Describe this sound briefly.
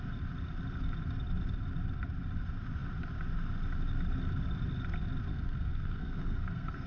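The small engine of a foot-launched powered hang glider running.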